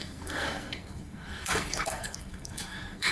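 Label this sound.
tap water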